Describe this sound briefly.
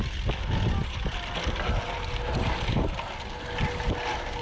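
Wind buffeting the camera microphone as a road bike rolls over a rough gravel track: a steady rumble of tyres and wind, broken by many sharp rattles and knocks from the bike on the loose, bumpy surface.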